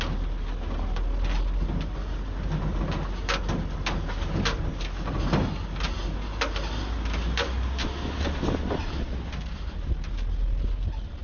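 Vehicle travelling over a rough road: a steady low rumble with frequent irregular knocks and rattles.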